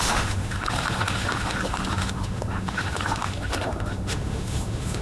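Two dogs wading through shallow lake water, their paws making quick small splashes and sloshes that thin out in the last second or so, over a steady low rumble.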